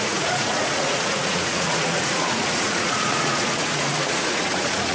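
Steady rushing hiss with no breaks, with faint voices in the background.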